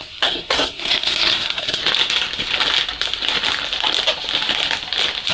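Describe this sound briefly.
A mail package's wrapping being torn open and handled.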